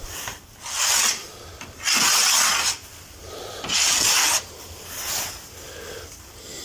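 Clear plastic film rubbing and rustling against a steel worktable, in about five short scraping strokes with quiet gaps between them.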